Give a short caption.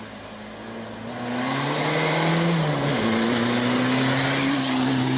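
Racing car engine revving hard and lifting off over and over while it weaves through a tight cone slalom.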